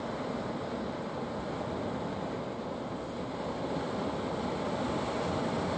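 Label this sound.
surf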